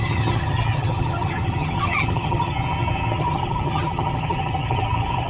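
JCB backhoe loader's diesel engine running with a steady low drone as the machine digs. A few brief high chirping calls sound over it near the start and about one and a half seconds in.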